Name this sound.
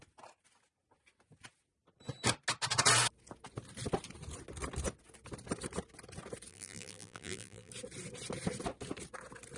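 drill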